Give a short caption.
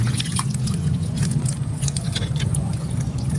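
Hands digging through wet mud for mud clams: wet squelching and trickling with a few faint clicks, over a steady low hum.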